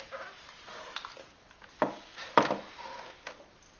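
A few faint, sharp clicks and taps from hands handling a soft plastic tub of cornflour-and-water mix (oobleck).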